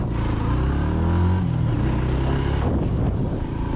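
Motorcycle engine accelerating as the bike pulls away. Its pitch rises, drops about halfway through as at a gear change, then climbs again.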